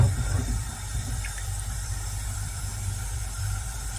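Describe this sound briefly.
A supplì (breaded rice croquette) lowered on a slotted metal skimmer into hot seed oil.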